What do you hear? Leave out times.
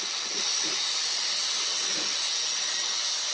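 Electric angle grinder running against the steel blades of a forage chopper, a steady high grinding hiss as the dull blades are sharpened.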